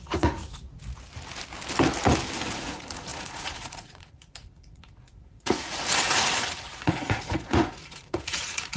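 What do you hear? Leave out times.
Crinkling and rustling of a shopping bag and packaging as items are unpacked by hand, with a few sharp crackles.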